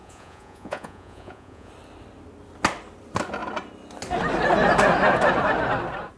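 A few sharp clicks, then a loud rushing whoosh of about two seconds past the middle.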